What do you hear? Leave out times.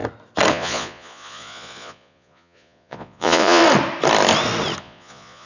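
Small cordless power driver with a socket, backing out 10 mm screws from a car's plastic underbody panel.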